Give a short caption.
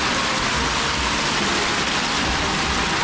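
Shallow spring water rushing over rocks and down a small cascade, a steady splashing rush.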